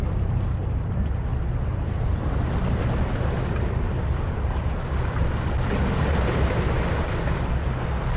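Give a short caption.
Wind buffeting the microphone over waves washing against the rocks of a seawall.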